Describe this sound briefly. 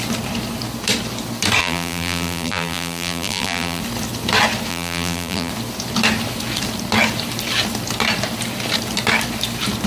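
Giamat dough balls deep-frying in hot oil, sizzling steadily.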